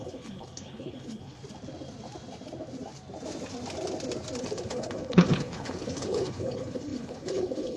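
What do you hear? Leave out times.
Domestic pigeons cooing in a loft, many soft overlapping low coos, with a few higher chirping calls and two sharp knocks.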